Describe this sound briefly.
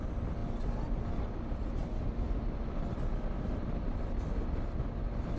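Yamaha MT-15's 155 cc single-cylinder engine running steadily at cruising speed, under a constant low rush of riding wind on the microphone.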